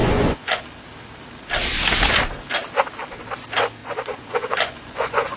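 Steady background hiss that cuts off abruptly just under half a second in, then near silence broken by scattered faint clicks and ticks.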